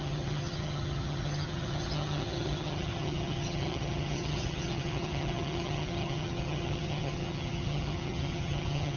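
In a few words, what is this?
machine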